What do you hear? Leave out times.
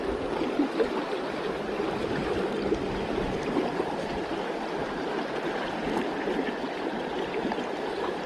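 Shallow mountain river running fast over rocks close by, a steady rush of water.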